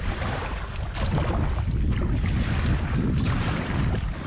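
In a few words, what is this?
kayak paddling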